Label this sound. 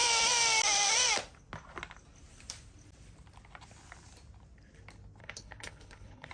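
cordless drill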